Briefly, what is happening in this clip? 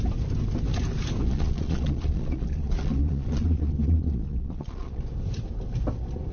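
Off-road 4x4 driving over a rough dirt mountain track, heard from inside the cabin: a steady low rumble of engine and tyres, with frequent knocks and rattles from the bodywork and stones underneath.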